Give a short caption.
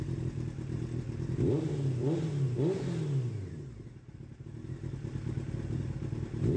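Motorcycle engine idling through a homemade slip-on muffler, with about seven quick throttle blips, each revving up sharply and dropping back to idle.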